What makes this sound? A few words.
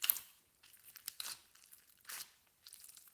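squeeze toy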